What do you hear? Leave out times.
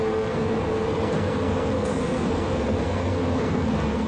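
A live drone and noise-rock band playing loud: heavily distorted guitars and bass hold a droning chord.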